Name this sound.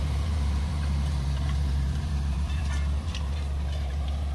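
tractor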